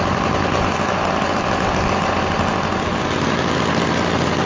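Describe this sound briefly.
Petrol chainsaw running steadily at high revs.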